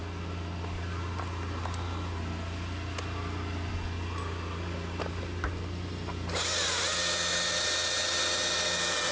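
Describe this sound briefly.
Husqvarna T542i battery top-handle chainsaw cutting in bursts.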